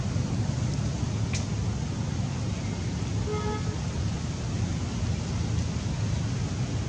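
Steady outdoor background noise, a low rumble under a hiss like wind and distant traffic, with a faint short tone in the middle; the sound cuts out abruptly near the end.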